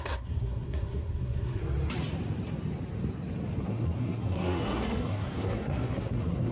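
Low, steady rumble of street traffic, with a vehicle swelling past about four and a half seconds in.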